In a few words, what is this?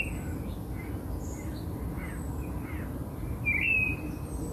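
bird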